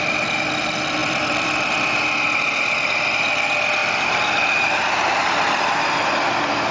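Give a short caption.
Dump truck driving past.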